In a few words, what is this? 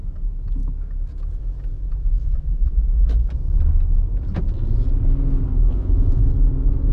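car engine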